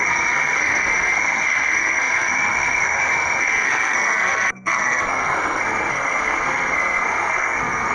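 Spitfire Mk.IX's Rolls-Royce Merlin V12 engine running in flight, heard from on board as loud, steady engine and rushing-air noise. The sound cuts out for a moment about four and a half seconds in and comes back slightly duller.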